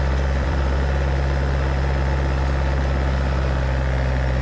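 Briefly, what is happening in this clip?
Engine of a truck-mounted piggyback forklift running close up while it drives, its note stepping up and down a few times as the throttle changes.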